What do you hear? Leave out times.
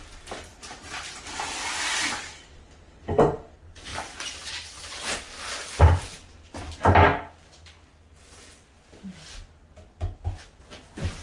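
Plastic packaging rustling as parts are unwrapped, broken by about half a dozen sharp wooden knocks as chair parts are handled and set down.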